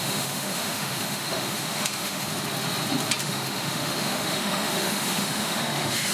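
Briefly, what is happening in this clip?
Ham slices and shredded meat sizzling on a flat-top griddle, a steady frying hiss, with the clicks and scrapes of metal tongs on the steel plate.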